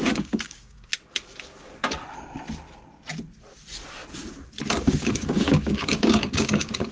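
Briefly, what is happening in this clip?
Irregular handling noise: knocks, scrapes and rustling as cloths and a plastic tub are moved around in the cabinet under a kitchen sink.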